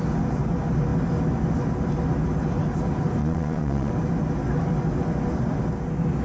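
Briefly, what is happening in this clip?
Steady cabin noise of an Airbus A380 in cruise: a constant low rumble of airflow and engines, with a faint steady hum above it.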